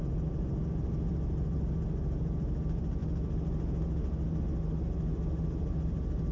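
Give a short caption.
Helicopter in flight: a steady engine and rotor drone with a thin, constant high whine over it, unchanging throughout.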